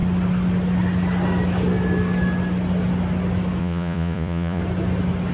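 A steady low mechanical hum under a hiss of outdoor background noise, with a faint, brief high whistle about one and a half seconds in.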